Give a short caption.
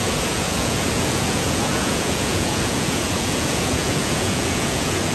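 Waterfall cascading down rock faces: a loud, steady rush of falling water.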